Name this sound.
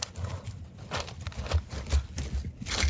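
puppy footsteps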